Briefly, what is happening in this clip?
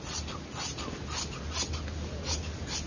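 Large tailor's shears cutting through trouser fabric on a paper-covered surface.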